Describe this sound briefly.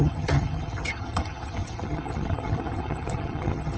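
Instant ramen noodles boiling in a stainless steel saucepan, with wooden chopsticks clicking against the pot as they stir the noodles.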